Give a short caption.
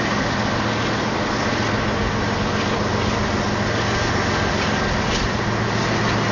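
A train running along the track: steady noise of steel wheels on rail.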